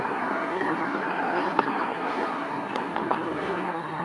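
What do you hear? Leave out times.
Outdoor rumble of a passing vehicle that slowly fades away, with a few faint chirps and small clicks.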